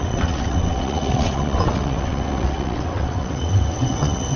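Articulated low-floor tram passing close by: a steady low rumble of wheels on rail with a thin, steady high whine over it.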